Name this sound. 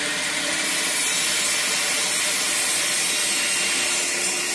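car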